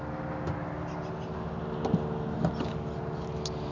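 Steady electrical hum from a DC fast-charging station, with a few faint, sharp clicks from a CCS charging plug and CCS-to-NACS adapter being seated in a Tesla's charge port.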